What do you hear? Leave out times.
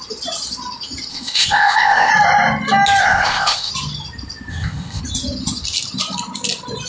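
Cat crunching dry kibble: a run of small crisp clicks.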